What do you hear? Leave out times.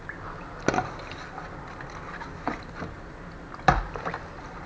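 A metal spoon stirring watermelon chunks in water in a stainless steel bowl: a few light clinks of the spoon against the bowl.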